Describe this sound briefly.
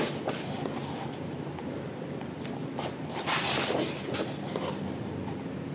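Pages of a paperback colouring book being turned and pressed flat by hand: three brief, soft paper rustles.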